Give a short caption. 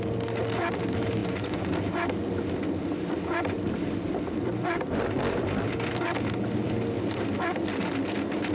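Inside a Suzuki Swift driving through heavy rain: the engine hums steadily under the hiss of rain and wet tyres.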